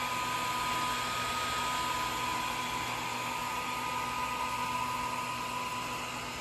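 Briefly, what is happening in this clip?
Swiitol 18 W diode laser engraver running while it burns grid lines, with its air assist giving a steady hiss.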